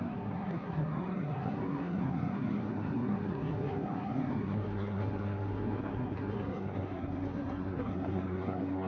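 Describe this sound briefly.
Onboard sound of a Briggs & Stratton LO206 kart's single-cylinder four-stroke engine running hard at racing speed.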